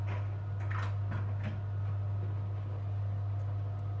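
A steady low electrical hum from the soup maker, which is still switched on, with a few light clinks and knocks of a spoon and crockery while hot tomato soup is dished up for tasting.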